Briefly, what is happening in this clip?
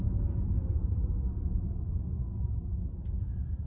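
Low, steady road and tyre rumble heard inside the cabin of an electric Tesla Model 3, with no engine sound. It fades gradually as the car slows toward an intersection.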